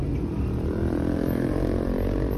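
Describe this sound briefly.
Vehicle engine pulling away and speeding up in city traffic.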